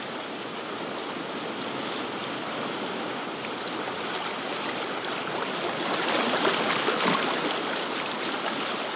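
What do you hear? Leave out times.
Ocean surf washing onto a shore: a steady rush of water.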